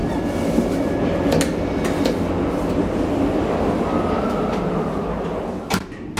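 Schindler hydraulic elevator running as the car travels: a steady whooshing hum with a few light clicks. About six seconds in it stops with two sharp clunks as the car arrives.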